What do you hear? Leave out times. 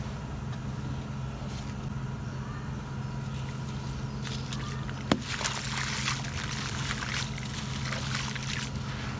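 Handfuls of dry, gritty grey sand are crumbled and dropped into a small pool of water, giving trickling, pouring and sloshing sounds. They come in bursts.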